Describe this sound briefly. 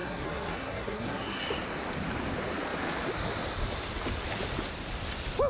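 Steady rushing and splashing of river whitewater as a kayak runs a rapid, waves breaking against and over its bow.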